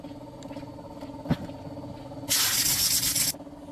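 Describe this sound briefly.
Compressed air hissing from an air blow gun, used to blow the dirt out of a diesel fuel injection pump and its gear. It comes in long blasts that stop and start several times, with a steady hum underneath that is heard in the pauses.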